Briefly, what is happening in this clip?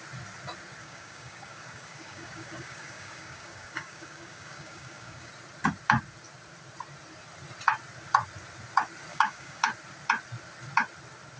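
Kitchen knife chopping carrots on a wooden chopping board: sharp, irregular knocks in bursts of several quick strokes, with pauses between the bursts.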